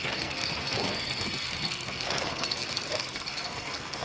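Spinning reel being cranked steadily, reeling in a hooked fish.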